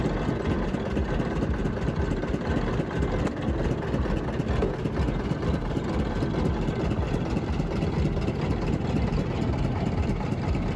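Motor-driven sugarcane juice crusher running steadily while cane stalks are fed through its rollers.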